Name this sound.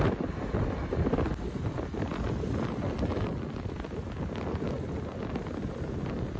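wind noise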